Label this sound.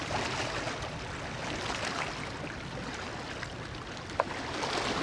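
river water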